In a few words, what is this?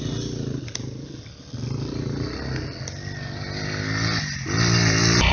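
dirt bike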